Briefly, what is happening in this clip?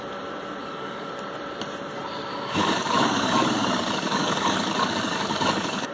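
Black domestic straight-stitch sewing machine stitching along a fabric collar strip, its needle and feed running steadily.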